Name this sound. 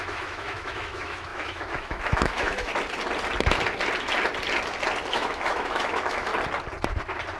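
applause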